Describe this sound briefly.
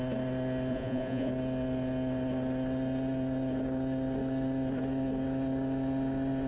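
Honda 50 cc two-stroke single-cylinder motorcycle engine running.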